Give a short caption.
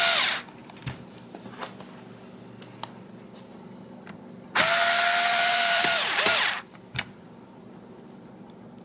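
Small electric screwdriver driving screws into a bidet water heater's plastic housing.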